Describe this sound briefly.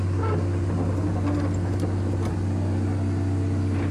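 John Deere excavator's diesel engine running steadily at working speed, heard from the operator's cab while the bucket rakes dirt out of a ditch bottom. A few knocks and scrapes from the digging sound over it.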